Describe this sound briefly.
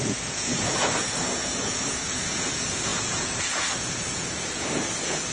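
Greenworks cordless pressure washer's water jet hissing steadily as it blasts a quad's bodywork and snowy tyre, with brief surges now and then as the spray moves across different surfaces.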